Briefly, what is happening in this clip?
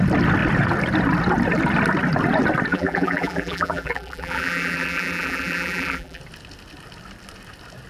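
Scuba diver breathing through a regulator underwater.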